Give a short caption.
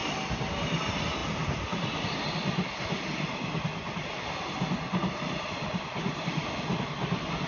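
JR Freight EF200 electric locomotive hauling a long train of container flat wagons passing through at speed.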